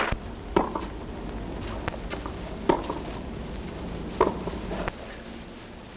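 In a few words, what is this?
tennis rally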